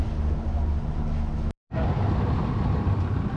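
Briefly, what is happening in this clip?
Outboard motor of a small open fishing boat running steadily with water rushing past the hull.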